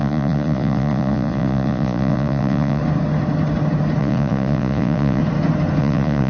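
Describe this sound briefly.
Engine of a tracked rice combine harvester running steadily at constant speed while it cuts and threshes, a continuous drone that grows louder as the machine comes closer.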